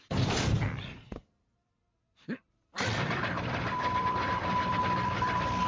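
A rushing noise for about a second, a click, then a vacuum cleaner starting and running steadily, with a low hum and a steady high whine that sets in shortly after.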